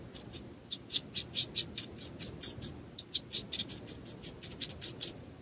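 Felt-tip marker scratching across paper in quick short strokes, about five a second, faint.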